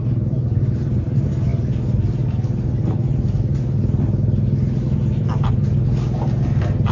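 An engine running steadily with a low, even hum. A few faint clicks come near the end.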